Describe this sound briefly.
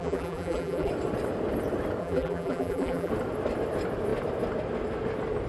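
Loaded sugar cane bins rolling past on a narrow-gauge cane railway, a steady rumble of steel wheels on rails.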